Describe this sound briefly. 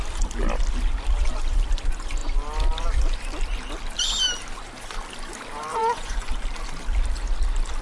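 Lakeside waterfowl calling: ducks quacking and gulls calling in scattered short calls, over a low, uneven rumble.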